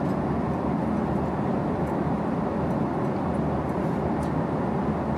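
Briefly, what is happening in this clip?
Steady cabin noise of a Boeing 777-300ER airliner in flight, a deep even rush of engines and airflow, with a few faint clicks of cutlery on a plate.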